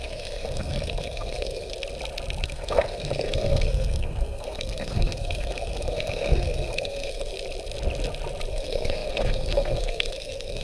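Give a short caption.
Muffled underwater water noise recorded just below the sea surface: steady sloshing and bubbling with small swells in level.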